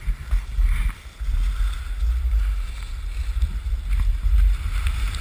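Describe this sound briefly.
Wind buffeting a GoPro's microphone while skiing downhill.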